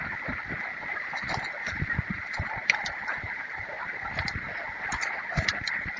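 Raw goat testicles (kapoora) being cut and peeled by hand on a wooden chopping board: wet squishing of the raw meat and irregular small clicks and taps of knife and fingers on the board, over a steady high hiss.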